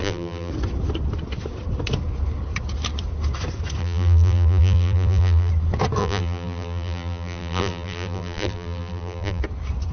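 Scattered clicks and knocks of a gloved hand and tools handling parts under a car, close to the microphone, over a low rumble that swells about three and a half seconds in and fades by six.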